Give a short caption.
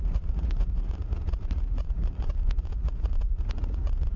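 Dash camera inside a moving car picking up a steady low road and engine rumble from driving on a snow-covered road, with many small ticks and knocks scattered through it.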